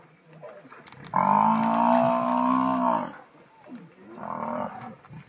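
African buffalo bellowing in distress while under attack by lions: one long, loud bellow of about two seconds, then a shorter, weaker one about a second later.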